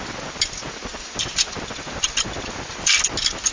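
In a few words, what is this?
engine hoist chain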